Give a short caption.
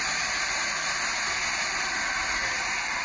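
Small steam tank locomotive blowing off steam.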